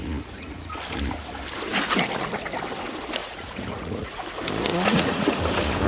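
Hippopotamuses moving in shallow water: splashing and sloshing. Toward the end come a few low grunting calls.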